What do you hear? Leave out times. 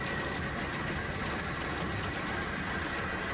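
Small boat motor running steadily, a continuous even noise with a faint high hum over it.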